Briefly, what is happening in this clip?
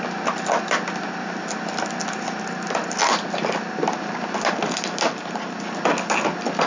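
Packaging of a boxed Gelatos art set being opened by hand: irregular crackling, tearing and clicking of cardboard and wrapping.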